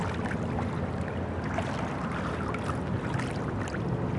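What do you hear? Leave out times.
Small waves lapping at the water's edge with light wind, over a faint steady low hum.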